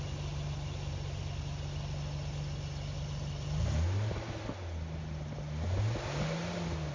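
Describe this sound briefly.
1999 Nissan GU Patrol's 4.5-litre straight-six petrol engine idling steadily.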